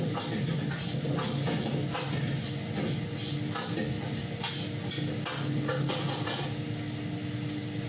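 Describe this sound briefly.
Wok stir-frying over a high gas flame.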